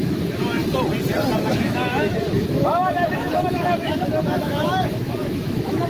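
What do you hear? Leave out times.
Steady low rushing of the fast-flowing Bhagirathi river, loud throughout.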